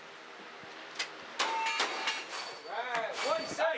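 A quick run of sharp gunshots a little over a second in, the last shots of a cowboy action shooting run. A ringing clang from steel targets follows, and voices start up near the end.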